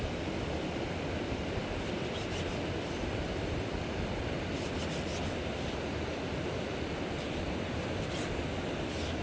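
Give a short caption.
Steady rush of a mountain stream's flowing water.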